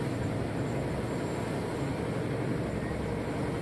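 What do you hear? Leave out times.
Canal express boat's diesel engine running loud and steady under way, with water and wind noise.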